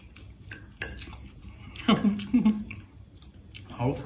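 Metal forks clinking and scraping on plates while noodles are eaten, with a sharper clink about a second in. Around two seconds in, one of the eaters makes two short vocal sounds.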